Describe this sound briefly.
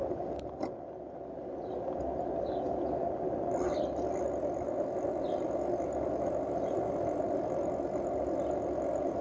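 Bicycle riding along a city street, heard through a camera mounted on the bike: a steady rush of wind and tyre noise.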